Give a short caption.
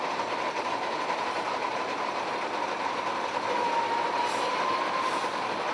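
Heavy truck engines running steadily.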